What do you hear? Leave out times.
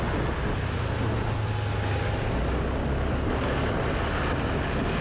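Wind buffeting the microphone of a moving Honda scooter, with the scooter's engine and road noise steady underneath as it rides through traffic.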